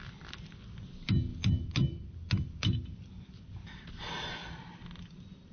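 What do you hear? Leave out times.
Sharp metallic clinks of hand tools on the golf cart's axle hub while the cotter pin and axle nut are taken off.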